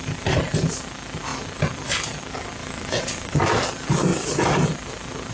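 Scattered clicks and light knocks of plastic and metal copier fuser parts being handled and set down, with a louder cluster of knocks and rubbing about three and a half seconds in.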